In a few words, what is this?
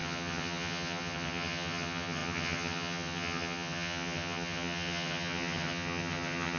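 rain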